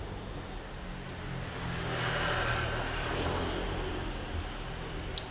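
A car passing close by, its engine and tyre noise swelling to a peak about halfway through and then fading, with a short click near the end.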